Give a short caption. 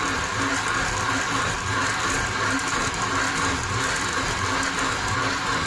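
Tescoma Handy hand-cranked poppy seed mill grinding poppy seeds between its ceramic burrs: a steady grinding noise as the crank is turned.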